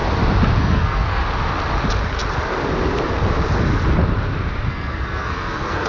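Wind buffeting the microphone as a rider moves along on a Onewheel XR electric board: a steady low rumble and rush, with a few faint ticks about a third of the way in and near the end.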